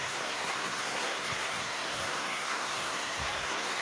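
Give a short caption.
Rain falling steadily on clay-tiled roofs, an even hiss.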